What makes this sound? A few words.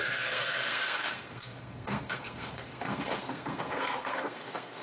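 dog clipper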